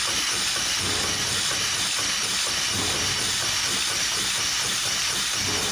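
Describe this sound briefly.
HIGHTEX 71008 heavy-duty automatic pattern tacking machine running, sewing a bar-tack through a thick braided rope, with a steady hiss.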